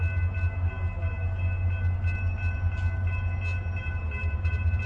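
SunRail diesel commuter train approaching: a steady heavy low rumble with several high warning tones held over it and scattered clicks.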